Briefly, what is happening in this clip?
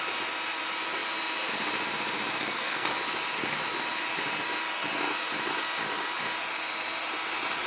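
Electric hand mixer running at a steady whir, its twin wire beaters whipping eggs and sugar in a glass bowl.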